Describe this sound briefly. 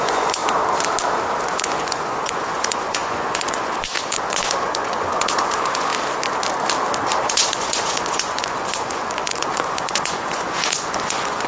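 Small kindling fire of split sticks and dry grass crackling as it catches, with frequent irregular sharp snaps and pops over a faint steady rush.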